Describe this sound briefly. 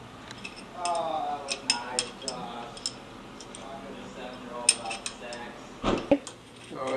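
Scattered sharp metal clinks and taps as a heavy root is bolted to a steel lathe faceplate under hanging hoist chains.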